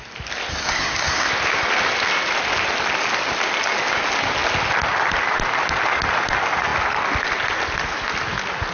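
Audience applauding, swelling within the first second and then holding steady, with a few sharper, louder claps close by about halfway through.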